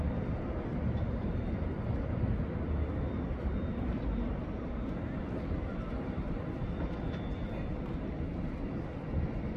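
Steady outdoor city background noise with a low traffic rumble.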